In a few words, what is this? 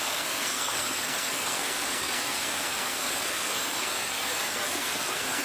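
waterfall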